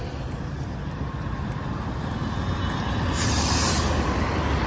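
Diwali sky rocket (firework) igniting and whooshing upward, a rushing hiss that grows louder and turns sharper and brighter about three and a half seconds in.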